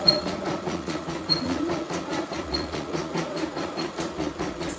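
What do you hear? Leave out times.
CNY E960 computerized embroidery machine stitching a design: rapid, even needle strokes over the steady hum of its motor.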